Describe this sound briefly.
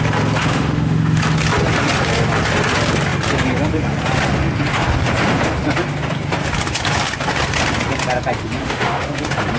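Zebra doves (perkutut) cooing in breeding aviary cages, with scattered short knocks and rustles.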